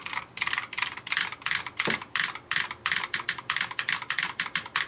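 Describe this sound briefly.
Fast typing on a 1st Player MK6 Bullet Hunter mechanical keyboard with Outemu blue switches: a dense run of sharp, very clicky keystrokes.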